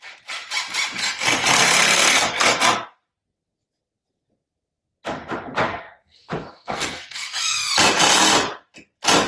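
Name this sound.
power drill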